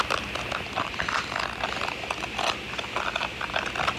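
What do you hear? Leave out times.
Plastic Rubik's cube being turned by hand: a run of quick, irregular clicks as its layers snap round.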